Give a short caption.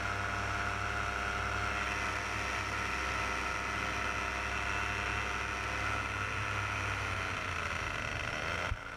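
Paramotor engine and propeller running steadily in flight, with wind rushing past.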